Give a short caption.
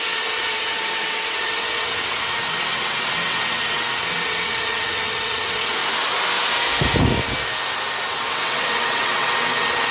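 Electric drill spinning a steel wire wheel brush against a rusty steel bayonet scabbard, scrubbing off the rust: a steady motor whine under the scratchy hiss of wire on metal.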